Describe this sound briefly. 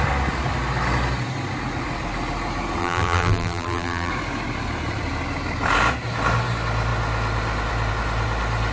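John Deere 6800 tractor's six-cylinder turbo diesel engine running steadily near idle, with a few short louder bursts along the way.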